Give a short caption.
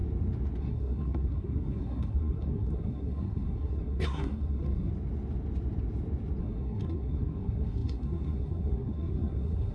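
Steady low drone inside the cabin of a De Havilland Canada Dash 8-400 waiting at the gate, its propellers not yet turning.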